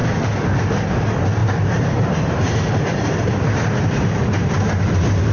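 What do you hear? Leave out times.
Inside a 1985 KTM-5M3 (71-605) tram in motion: steady rolling noise of steel wheels on the rails with a continuous low hum from the running gear, heard from within the passenger cabin.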